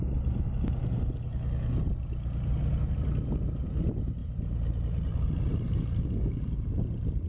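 Single-engine piston propeller plane running steadily at low power as it rolls past on the taxiway: a loud, even engine-and-propeller drone.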